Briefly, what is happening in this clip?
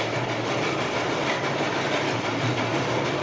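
GCI wooden roller coaster train running over its track: a loud, continuous rumble and clatter of the wheels.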